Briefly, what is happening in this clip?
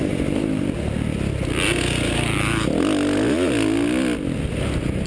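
Motocross bike engine racing round a dirt track, heard from the rider's helmet camera: the revs climb and drop back again and again as the rider accelerates, shifts and backs off for turns and jumps.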